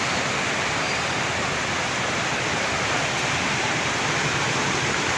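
Floodwater rushing along a street: a steady rush of fast-flowing, churning water.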